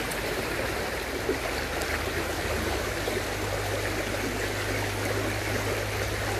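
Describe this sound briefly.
Shallow river flowing: a steady rushing of water, with a low hum that comes and goes.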